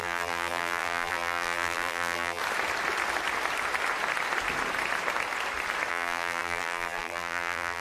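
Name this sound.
applause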